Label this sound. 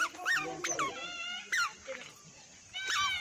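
animal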